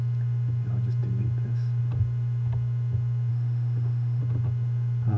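Steady low electrical hum, with a few faint clicks scattered through it.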